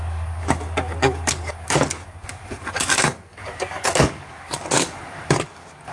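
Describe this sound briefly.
Plastic packing straps being pulled off a cardboard box: a string of sharp snaps and knocks.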